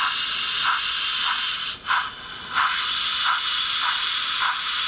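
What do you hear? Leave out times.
Sound-decoder steam effects from an HO-scale model of an SNCF 141 E steam locomotive.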